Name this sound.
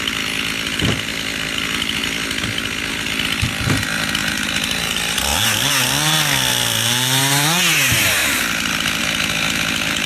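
chainsaw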